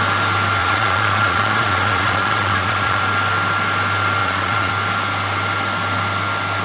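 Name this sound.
water pump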